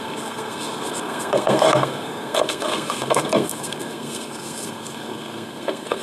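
Dyed Easter eggs clicking against each other and the plastic bowl as a hand picks them up and turns them over: a few scattered light knocks, loudest about one and a half seconds in.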